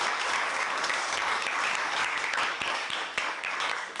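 Audience applauding, many hands clapping together; the clapping thins out and dies down near the end.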